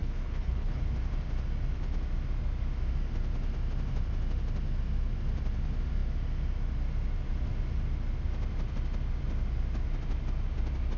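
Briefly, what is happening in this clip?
A 60-foot motor yacht's twin engines running steadily at low harbour speed: a low, even hum heard from the helm.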